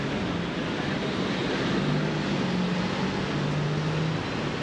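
Busy city street traffic: a dense, steady wash of vehicle engines and road noise. About two seconds in, a low steady engine hum rises above it for a couple of seconds.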